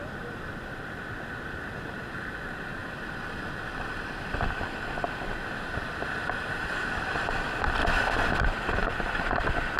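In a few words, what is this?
rapids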